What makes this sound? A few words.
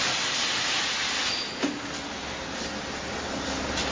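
thermoforming machine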